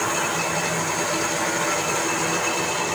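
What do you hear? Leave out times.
Large sawmill band saw running steadily: an even hiss with a low steady hum from its motor and blade.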